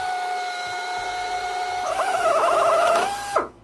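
Power drill spinning a step drill bit into a metal bracket: a steady whine that grows louder and wavers about two seconds in as the bit bites into the metal, then stops abruptly near the end.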